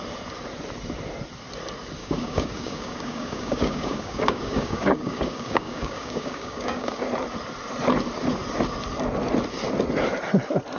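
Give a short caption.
Mountain bike riding down a dirt trail: a steady rush of tyre and wind noise with constant small clicks and rattles from the bike over rough ground.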